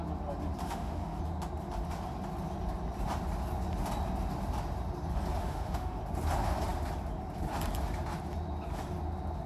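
Interior of a 2016 Nova Bus LFS city bus running: a steady low drivetrain and road rumble, with interior panels and fittings clicking and rattling, most busily about six seconds in.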